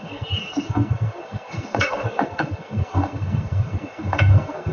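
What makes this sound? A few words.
spoon and pot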